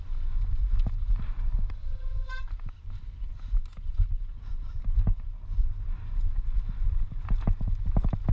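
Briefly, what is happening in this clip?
Mountain bike descending rough dirt singletrack at speed: heavy wind buffeting on the microphone, with a dense stream of rattles and knocks as the bike bounces over ruts.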